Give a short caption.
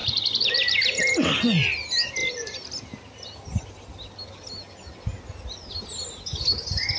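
Several songbirds singing and chirping, with trilled phrases and scattered short calls.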